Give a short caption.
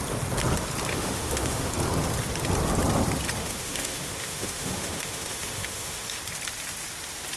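Rain falling, with rolling thunder. It fades in from silence.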